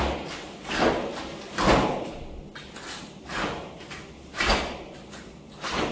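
A taekwondo poomsae being performed: the dobok uniform snapping with each technique and bare feet stepping onto foam mats. There are six sharp snaps about a second apart, each trailing off briefly.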